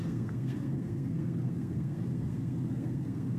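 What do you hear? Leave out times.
Steady cabin noise of a Boeing 767-300 airliner in flight: the low, even rumble of its engines and airflow heard inside the passenger cabin while descending.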